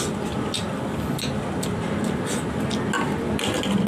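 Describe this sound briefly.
Scattered light clicks and taps of boiled scallop shells being handled and pried open by hand.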